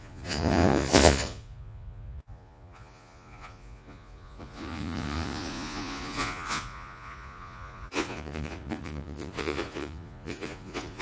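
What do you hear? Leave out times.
Die-cast metal toy cars clicking and clattering against one another as they are handled and picked out of a cardboard box.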